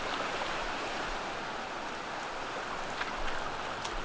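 Ocean surf washing up a shallow sandy beach in a steady hiss, with wind buffeting the microphone in a gust about three and a half seconds in.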